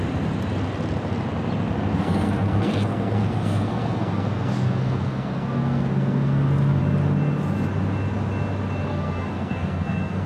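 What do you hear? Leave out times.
Motor traffic.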